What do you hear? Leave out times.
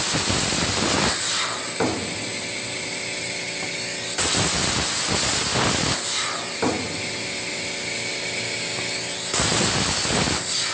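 CNC plasma cutter cutting aluminium sheet.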